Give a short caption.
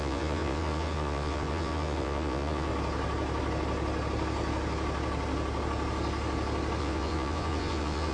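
A steady engine drone heard from inside a heavy machine's cab.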